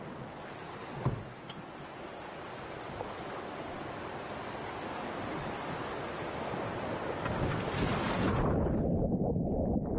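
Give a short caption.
Rushing whitewater of a river rapid, growing steadily louder as the canoe runs down into it, with wind on the microphone.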